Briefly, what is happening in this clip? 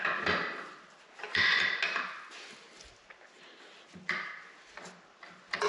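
Metal engine parts knocking and clinking as gears, shafts and a bearing are worked out of a Honda V45 motorcycle engine's crankcase.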